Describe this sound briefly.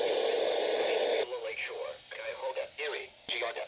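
NOAA Weather Radio receivers going off with an emergency alert for a Winter Storm Watch.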